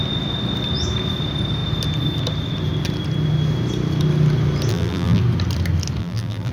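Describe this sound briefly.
Cats crunching dry kibble, heard as scattered small clicks over a steady low rumble.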